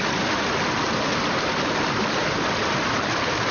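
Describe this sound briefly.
Small rocky mountain stream rushing and splashing over rocks and little cascades, a steady close-up rush of water.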